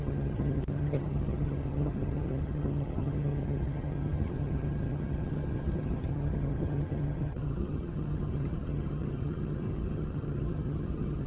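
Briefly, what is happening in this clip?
Steady low mechanical rumble with a faint constant whine.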